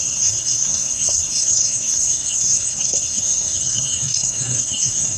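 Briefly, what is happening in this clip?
Night insects chirping in a steady high chorus of repeating pulsed notes, with faint rustling from movement through grass.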